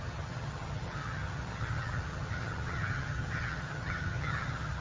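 A crow cawing in a series of harsh calls, starting about a second in, over a low steady rumble.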